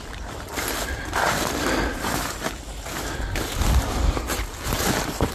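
Footsteps through dry leaf litter and twigs on a forest floor: irregular rustling steps with a few soft low thumps.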